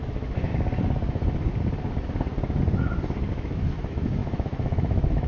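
Motorcycle engine running steadily under way, with a heavy low rumble of wind and road underneath.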